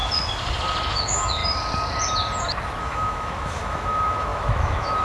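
Small songbirds chirping and trilling over a low, steady rumble, with a faint steady high tone running underneath.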